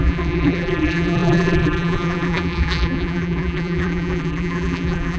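Road traffic: a motor vehicle's engine running close by, growing a little louder over the first two seconds and then easing off.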